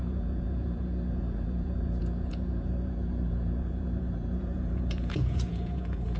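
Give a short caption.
A steady low hum runs throughout, with faint clicks.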